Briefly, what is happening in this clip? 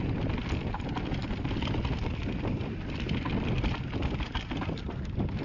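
Mountain bike riding over a dirt singletrack, heard through an action camera's microphone: steady wind buffeting over the rumble and chatter of the tyres on the trail.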